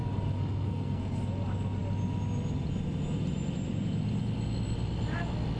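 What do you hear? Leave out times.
Interior sound of a Mercedes-Benz Citaro C2 K city bus under way: its OM936 straight-six diesel drones steadily through a ZF Ecolife automatic gearbox, with a faint high whine.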